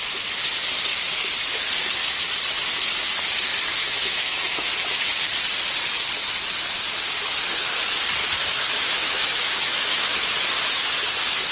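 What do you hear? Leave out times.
Water cascading down a steep rock face, a steady rushing hiss.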